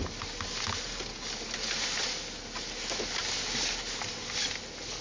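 Gusting outflow wind and scattered raindrops tapping on a stopped car, heard from inside the cabin. The wind swells about two seconds in and again about four seconds in.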